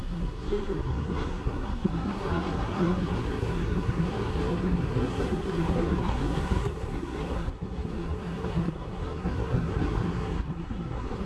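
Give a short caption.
Loaded oil tank cars of a long freight train rolling past: a steady, heavy rumble of steel wheels on the rails.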